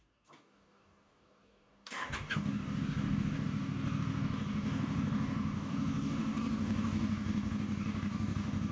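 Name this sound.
motorcycle engine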